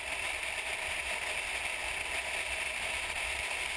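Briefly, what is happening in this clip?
Mercedes-AMG car driving at steady speed on a track: a constant drone of engine, tyre and wind noise picked up by a camera mounted on the hood, with no revving up or down.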